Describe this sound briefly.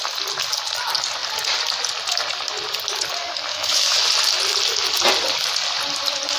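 Breadcrumb-coated potato patties (aloo tikki) deep-frying in hot refined oil in a kadhai.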